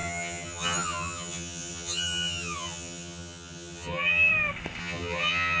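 Kitten meowing, about five short high-pitched calls, each rising then falling in pitch.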